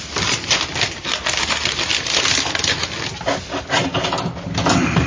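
Rapid, irregular clicking and rattling from hard objects being handled.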